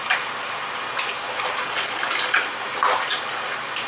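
Someone chugging from a glass bottle: faint, irregular gulps and liquid clicks in the bottle neck, several over a few seconds.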